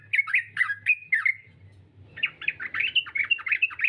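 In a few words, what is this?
bulbul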